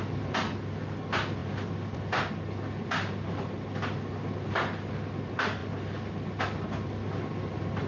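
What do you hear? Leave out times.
Indesit IDC8T3 condenser tumble dryer running mid-cycle: a steady low motor and fan hum.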